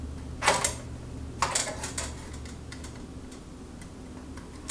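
Metal clicking and rattling from a sheet-metal retrofit bracket being handled in a steel light-fixture pan, in three short bursts: a little under a second in, around two seconds in, and near the end. A steady low hum runs underneath.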